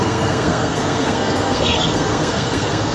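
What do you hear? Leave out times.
Steady rushing outdoor background noise with a small bird calling over it, mostly in quick trilled chirps in several short bursts, and one downward call later on.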